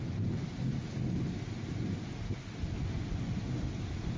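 Rainstorm: rain falling on a street under a low rumble that swells and fades.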